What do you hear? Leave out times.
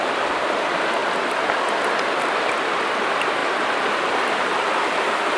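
Steady, even rushing noise like running water, starting abruptly after a moment of silence.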